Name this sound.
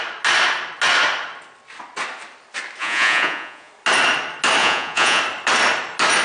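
hammer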